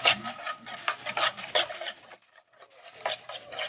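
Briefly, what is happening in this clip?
A metal utensil beating a thin condensed-milk-and-egg batter in a black non-stick pot.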